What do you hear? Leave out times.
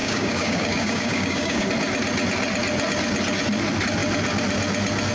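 Diesel engines of a Komatsu PC200 hydraulic excavator and a dump truck running steadily as the excavator loads the truck.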